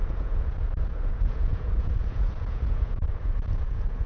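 Wind buffeting the camera microphone while riding, a loud, steady low rumble with no other clear sound.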